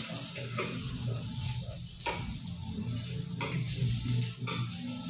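Meat sizzling steadily on the hot plate of an electric raclette grill. A few light clicks come from the utensil turning it on the plate.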